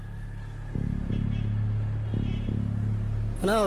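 A steady low hum starts suddenly about a second in and holds on one pitch, and then a man's voice comes in near the end.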